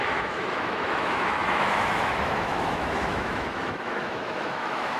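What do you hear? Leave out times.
An airliner's engines rushing as it passes the spotter on its landing approach.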